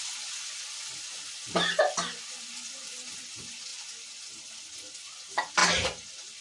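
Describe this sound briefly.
Chopped tomatoes sizzling in hot oil as they go into a pan of softened fried onions: the sizzle comes up suddenly and slowly dies away.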